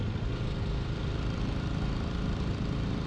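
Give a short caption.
A 1964 Honda CA77 305 Dream's 305cc four-stroke parallel-twin engine running steadily as the motorcycle cruises along.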